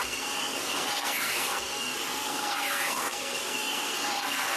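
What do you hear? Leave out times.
Kirby G5 upright vacuum's motor running with the hose and upholstery tool attached.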